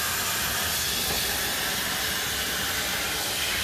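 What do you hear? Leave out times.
Hypertherm Powermax 45 XP plasma torch cutting steel sheet on a CNC table.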